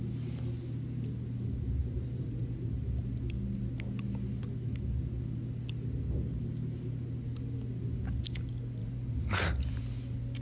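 Steady low room hum with a few faint clicks, broken about nine and a half seconds in by one short, loud sound.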